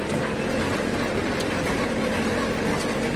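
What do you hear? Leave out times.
Tractor-driven orchard powder duster (blower type) running steadily, blasting powder out. A continuous rush of air with an even hum underneath, the tractor's engine running along with it.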